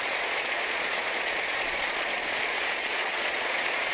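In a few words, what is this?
crowd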